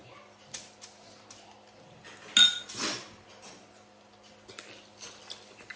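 A spoon clinks sharply against a chutney bowl about two and a half seconds in, with a brief ringing tone, among a few quieter clicks and rustles of dishes and eating at the table.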